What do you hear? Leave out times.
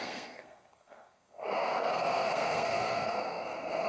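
A man's slow, deep breathing: four long breaths.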